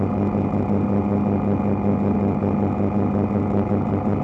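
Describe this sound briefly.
Light helicopter on final approach.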